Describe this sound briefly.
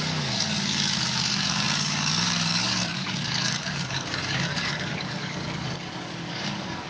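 Old lifted pickup truck's engine revving hard over and over, its pitch rising and falling, as it strains to climb out of a water-filled mud ditch.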